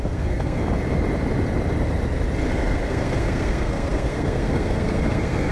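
Motorcycle running steadily on the move, its engine note mixed with wind rushing over the microphone.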